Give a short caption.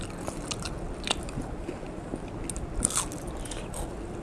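People chewing and biting into crisp jalebi.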